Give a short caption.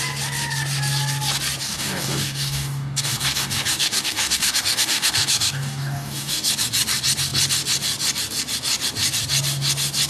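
A scouring pad scrubbing a wet stainless-steel motorcycle exhaust elbow in rapid back-and-forth strokes, with a few brief pauses, to rub off heat discolouration with a cleaning paste.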